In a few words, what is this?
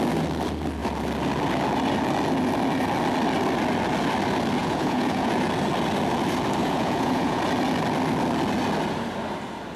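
passing train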